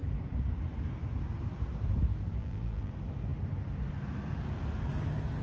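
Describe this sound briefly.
Road traffic: cars running and driving past on a busy street, with wind buffeting the microphone.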